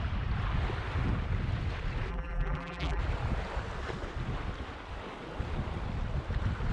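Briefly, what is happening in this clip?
Wind buffeting the microphone over the steady wash of sea waves on the shore.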